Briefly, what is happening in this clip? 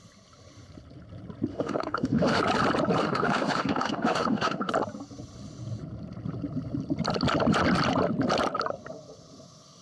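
Scuba diver breathing through a regulator underwater.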